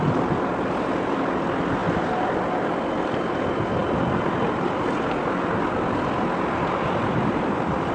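Steady wash of wind and small waves on open harbour water, with wind rumbling on the microphone. A single faint high tick sounds near the end.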